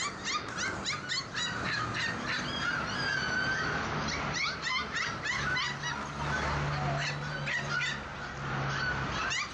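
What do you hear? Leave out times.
Caged puppies yelping and whining, many short high calls overlapping in quick succession.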